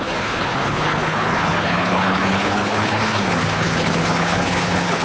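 Vehicle engine running under a rush of road noise as the vehicles move off, its pitch stepping down once about three and a half seconds in.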